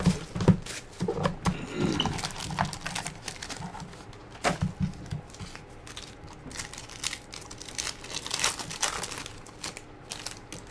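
Foil wrapper of a Panini XR football card pack crinkling and tearing as it is opened by hand, in irregular crackles and small clicks.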